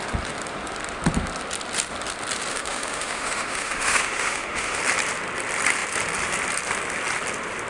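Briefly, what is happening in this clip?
Plastic courier mailer bag crinkling and rustling as it is cut open with scissors and handled, with many small crackles.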